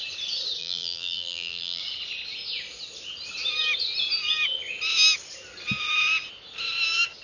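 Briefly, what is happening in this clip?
Dense woodland birdsong of chirps and trills runs throughout.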